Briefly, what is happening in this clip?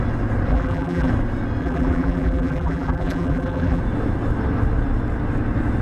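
Steady road and engine noise of a car cruising on a highway, heard inside the cabin.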